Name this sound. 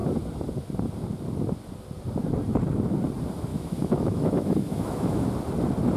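wind noise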